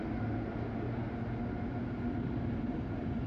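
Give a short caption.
Locomotive-hauled passenger coaches rolling past on the rails, a steady rumbling run of wheels and bogies.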